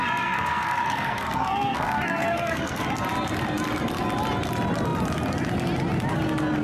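Several IMCA Sport Compact race cars' four-cylinder engines running at low speed, revving up and down as the cars roll slowly past, over a background of voices.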